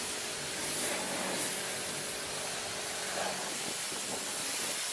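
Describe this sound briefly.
Pressure washer spraying water: a loud, steady hiss of the jet.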